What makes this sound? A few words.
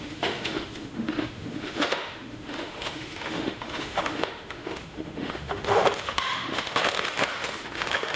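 chewing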